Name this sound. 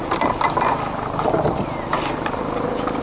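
engine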